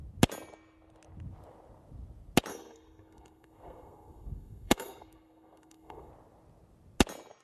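Korth Mongoose revolver fired four times at a slow, even pace, about two seconds apart. Each shot is followed by a ringing metallic tone about a second long.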